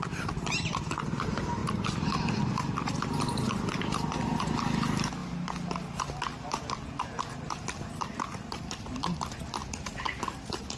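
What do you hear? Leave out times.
Horse's hooves clip-clopping in a steady rhythm as the mare is ridden.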